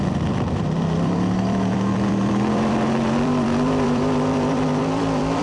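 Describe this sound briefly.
Dirt late model's V8 racing engine, heard from inside the cockpit under race load.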